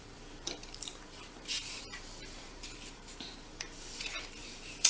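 Close-miked eating sounds: soft, scattered wet smacks and crackles of chewing and of roasted chicken being pulled apart by hand, with one sharp click near the end.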